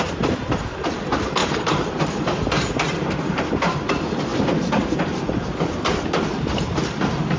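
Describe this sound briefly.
Vintage passenger carriage rolling along the track: a steady rumble broken by frequent sharp clicks and knocks from the wheels and running gear.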